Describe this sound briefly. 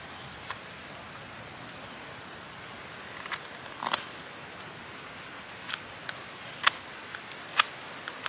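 Mora 510 carbon-steel knife whittling green sycamore.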